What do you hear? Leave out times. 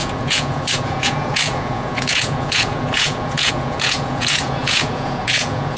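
Hand-twisted pepper mill grinding black peppercorns.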